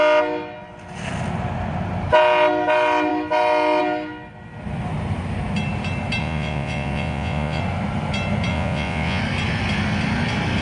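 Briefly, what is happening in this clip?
Loram rail grinder grinding the rail as it passes: a loud, steady, harsh rush of stones on steel over the machine's rumble.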